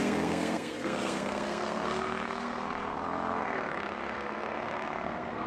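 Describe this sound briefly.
Swapped Mazda's 5.3-litre LS V8 revving on the drag-strip start line.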